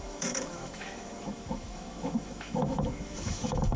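A large northern pike thrashing in a landing net at the side of a boat: a pair of sharp knocks about half a second in, then a run of heavy thumps and splashing from about three seconds in, loudest just before the end.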